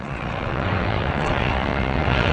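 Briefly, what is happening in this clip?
Narrow-body twin-jet airliner passing low overhead on its landing approach.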